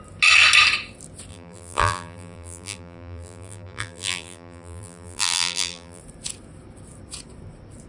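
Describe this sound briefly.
Small hard-plastic flower-shaped clay boxes handled and opened.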